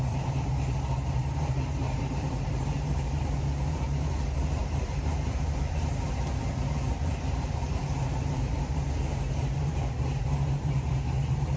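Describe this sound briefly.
The 1969 Chevrolet Camaro's 383 stroker V8 idling steadily.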